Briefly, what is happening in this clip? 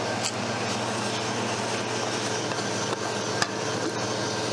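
Soft-serve ice cream machine running with a steady hum while its topping wash cycle pushes water through the topping line.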